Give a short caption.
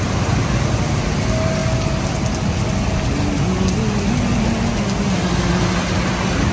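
Heavy rain pouring down with big drops, a steady even hiss.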